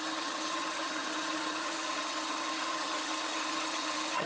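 Hand-held electric drill running at a steady speed, its bit boring a drainage hole through a sheet-metal basket. The motor cuts off near the end and winds down.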